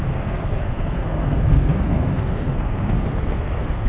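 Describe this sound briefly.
Steady rain falling through a thunderstorm, with low rolls of distant thunder.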